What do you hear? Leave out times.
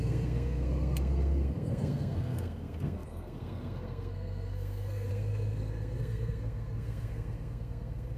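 Diesel engine of an unladen truck pulling along the highway.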